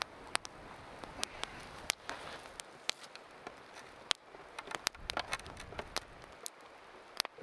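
Wood campfire crackling: sharp, irregular pops over a soft steady hiss.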